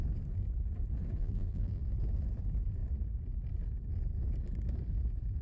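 A vehicle driving: a loud, steady low rumble of engine and road noise.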